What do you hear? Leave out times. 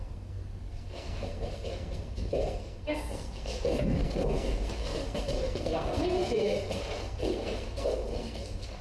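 A woman's voice talking softly to a dog.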